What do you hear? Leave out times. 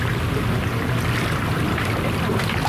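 Steady low hum of the helicopter destroyer JS Kaga's machinery, under a hiss of wind and lapping water.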